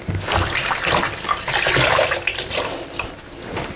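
Wet snowball viburnum flower heads being lifted out of a stainless steel sink and put into a plastic colander, with water dripping and splashing in uneven bursts and small knocks.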